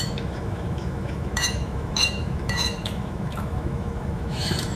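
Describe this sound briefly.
A metal utensil scraping and clinking against a glazed ceramic bowl as the last of the food is scooped up. The strokes are short and irregular.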